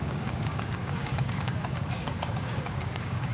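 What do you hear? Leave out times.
Hooves of several Tennessee Walking Horses clip-clopping at a gait, irregular overlapping hoofbeats, over a steady low hum.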